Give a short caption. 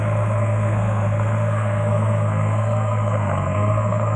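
JCB backhoe loader's diesel engine running steadily while the machine pushes soil with its front loader bucket.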